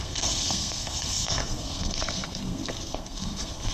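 Soft, light patter of a paintbrush dabbing paint onto a painted wooden table leg to blend in an accent colour, with one sharper tap about a second in.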